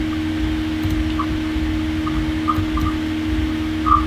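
A pause in a video call: a steady low electrical hum over faint hiss and rumble, with a few faint brief blips.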